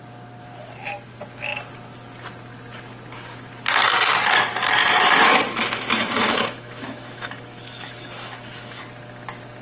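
A clay catch dish lined with foil scraping and rattling roughly across a wooden workbench, for about three seconds starting some three and a half seconds in. A few light clicks come before it, and a low steady hum runs underneath.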